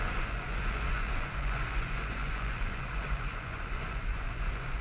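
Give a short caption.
Motorcycle cruising at a steady highway speed: a constant rush of wind over the microphone with the engine's steady low drone underneath.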